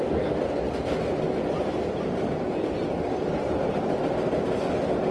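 Vintage IND R1-9 subway car running through a tunnel, heard from inside the car at the front window: a loud, steady rumble of wheels on rail and running gear.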